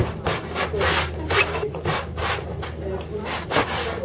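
Paint being rubbed and scrubbed across a large canvas on an easel in quick repeated strokes, about three a second.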